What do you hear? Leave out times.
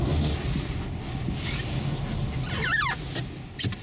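Mazda car crawling through deep, unplowed snow on Dębica Frigo HP2 winter tyres: the engine runs low and uneven under the crunch of the tyres. Sharp knocks and quick squeaks come over and over as packed snow is thrown up against the car.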